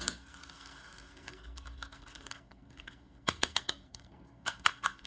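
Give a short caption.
A toy racing car handled in the hands: scattered light clicks and rattles of its parts.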